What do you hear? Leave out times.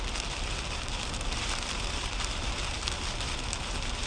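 Heavy rain hitting a moving 2010 Toyota Camry's windshield and roof, over a steady low rumble of tyres running through water on a wet highway, heard from inside the cabin.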